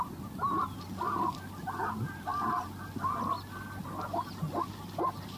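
A herd of wildebeest (gnu) calling: many short nasal honking grunts, about two a second, overlapping and coming quicker in the second half.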